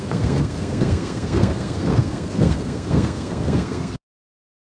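Loud, irregular low rumbling with a steady hiss over it, which cuts off abruptly about four seconds in.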